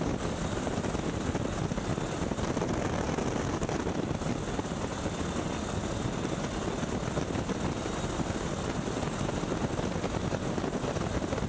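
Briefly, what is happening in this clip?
Boeing Stearman biplane's radial engine and propeller running steadily in flight, heard from the open cockpit mixed with rushing wind.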